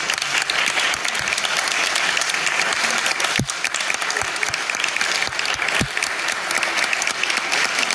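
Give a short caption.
Audience applauding steadily after a performance, a dense, even patter of clapping hands.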